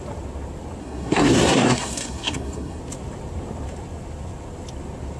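Vehicle driving slowly along a snow-covered road: a steady low rumble from engine and tyres. About a second in comes a loud, rushing crunch lasting about half a second, followed by a few faint clicks.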